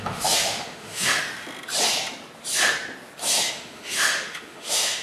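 A group of children making rhythmic, breathy hissing sounds in unison, about three every two seconds, each a short swell that fades away.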